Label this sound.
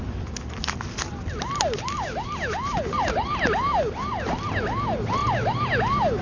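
siren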